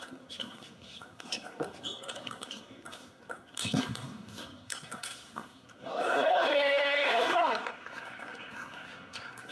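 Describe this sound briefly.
Table tennis rallies: the plastic ball clicking off the rackets and table in quick runs of hits.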